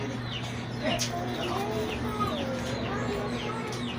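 Birds calling: a regular series of short, high, falling peeps, about two a second, with lower wavering calls through the middle, over a steady low hum.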